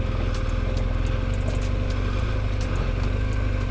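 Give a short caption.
BMW R1250GS Adventure's boxer-twin engine running steadily as the motorcycle rolls over a loose, rocky trail, with frequent sharp clicks of stones under the tyres.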